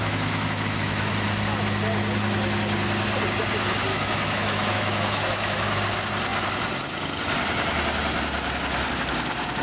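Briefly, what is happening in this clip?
Engines of vintage military vehicles running as they drive slowly past one after another, a steady engine hum whose pitch changes as each new vehicle comes by.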